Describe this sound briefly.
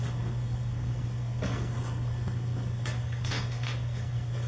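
Stainless-steel bolts and nuts being fitted by hand through an acrylic panel into a metal frame: scattered light clicks and scrapes.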